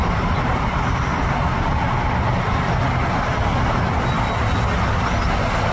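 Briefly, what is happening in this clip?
Interstate traffic going by: a steady rush of tyre and engine noise from cars passing at highway speed.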